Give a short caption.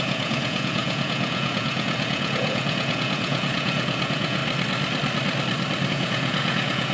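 Antique John Deere tractor engine running steadily under heavy load while it pulls a weight-transfer sled down the track.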